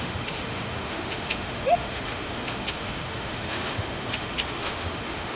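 Steady outdoor background hiss with scattered soft rustles and clicks, and one brief rising chirp about one and a half seconds in.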